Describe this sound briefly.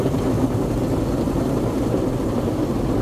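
Heavy water stream from a fire truck's aerial ladder falling on a car's roof and windshield, heard from inside the cabin as a loud, steady rush.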